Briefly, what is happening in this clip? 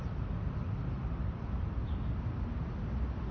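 Steady low outdoor rumble of background noise.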